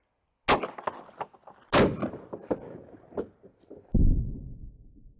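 Benelli M4 shotgun firing 1-ounce slugs: three blasts, about 0.7 s, 2 s and 4 s in, each trailing off into echoes and scattered small knocks. The last blast is the loudest and deepest.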